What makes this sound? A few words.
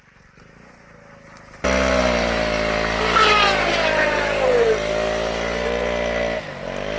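dirt bike engine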